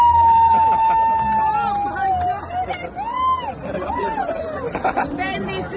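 A woman's long, high-pitched shout of "wow" in amazement, held for nearly three seconds, followed by shorter excited exclamations over the chatter of a crowd around her.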